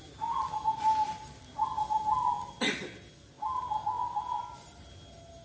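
Three short whistled phrases at a steady mid pitch, each about a second long with small steps in pitch. A single sharp knock falls just after the second phrase.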